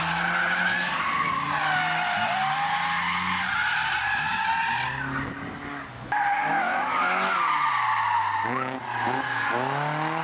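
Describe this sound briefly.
Cars drifting: engines revving up and down over and over while the rear tyres squeal and screech as they slide.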